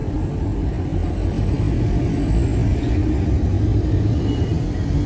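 Steady low rumble of a vehicle on the move, with road noise and no distinct events.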